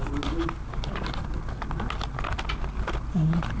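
Irregular small clicks and rustles of paper and card pieces being handled in a handmade altered-book journal, as a pull-out paper insert is fumbled one-handed to slide back in.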